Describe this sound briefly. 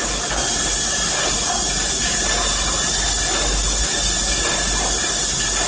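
Monark cycle ergometer being pedalled at a steady pace, its flywheel turning against the friction brake belt under a light load, with a steady hiss and a low rumble.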